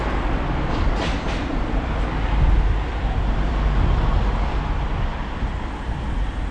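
Street traffic going by, with a low engine rumble that swells to its loudest about two and a half to four and a half seconds in.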